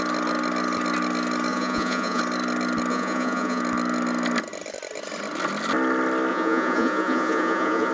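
Radio-controlled model landing craft's engine hum, steady and pitched. It drops away about four seconds in, then comes back with a short rise in pitch and runs on.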